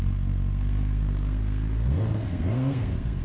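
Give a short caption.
Benelli TNT 600i's 600 cc inline four-cylinder engine revved with quick throttle blips.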